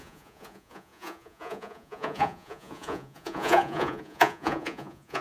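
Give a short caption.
Plastic back shell of an Apple Monitor III being forced down over the monitor's chassis: repeated scraping, rubbing and knocking of the case against the frame.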